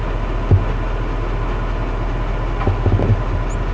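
A vehicle engine idling steadily, with one sharp knock about half a second in and a few soft thumps near the end.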